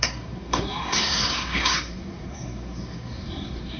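A metal spoon knocking twice against a stainless steel bowl, then scraping round it for about a second while scooping up thick custard cream.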